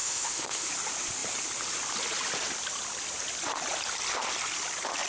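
Small waves lapping at a lakeshore: a handful of brief splashes, the loudest about half a second in, over a steady high hiss.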